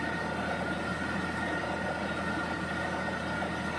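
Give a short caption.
Borewell drilling rig running steadily as the drill pipe turns in the hole, with muddy water and rock cuttings spraying out around the pipe. A steady high whine sits over the constant machine noise.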